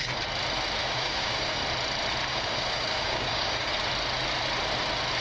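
Boeing 737 flight deck on short final approach: a steady rush of airflow with the low hum of the engines underneath.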